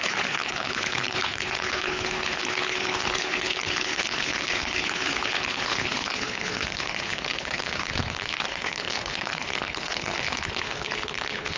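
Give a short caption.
Steady rain falling on an umbrella held over the microphone, a dense even crackle.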